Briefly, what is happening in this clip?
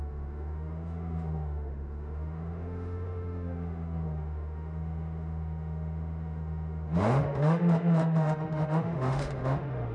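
Front-wheel-drive ice-racing car's engine, heard from inside the car.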